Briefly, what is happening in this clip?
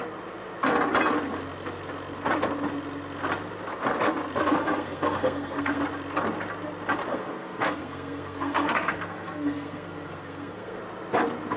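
Backhoe loader's diesel engine running steadily while its backhoe arm works among boulders, with repeated irregular knocks and clatter as the bucket strikes and shifts stones.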